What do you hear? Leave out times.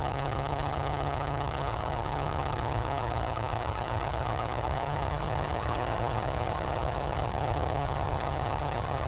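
Backhoe loader's diesel engine running loud and steady, heard close from the operator's seat; its low hum shifts slightly a few times as the backhoe arm is worked.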